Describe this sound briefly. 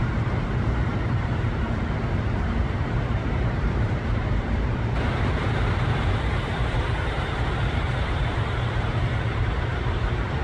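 Jet engine noise from an Airbus A320neo airliner on approach and landing: a loud, steady, deep noise with no distinct whine.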